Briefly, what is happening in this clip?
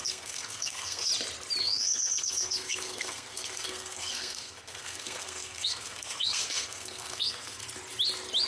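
Songbirds calling over a steady sound of running water.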